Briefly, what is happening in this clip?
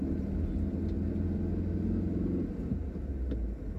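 Car engine and road noise heard from inside the cabin while driving.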